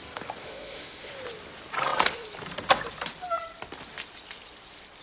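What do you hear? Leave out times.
Horse's hooves clip-clopping.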